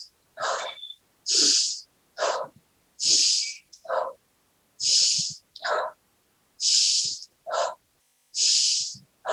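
A woman breathing rhythmically, in through the nose and out through the open mouth, about one breath every two seconds. Each exhale is a soft hiss. The breaths are faint.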